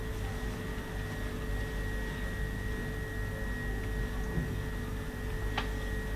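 Steady electrical hum with a faint steady whine over it, and one light click near the end.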